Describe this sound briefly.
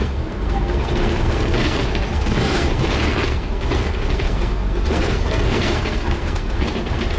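Inside a moving bus: a steady low engine and road rumble with frequent rattles and knocks from the bodywork.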